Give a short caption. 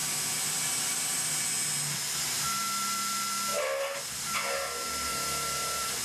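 CNC mill's coolant-mist nozzles hissing steadily while a small end mill cuts into a rifle lower receiver.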